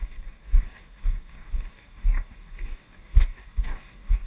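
Footsteps of a person walking over moss and heath, dull thuds about two a second, with a few sharper clicks among them.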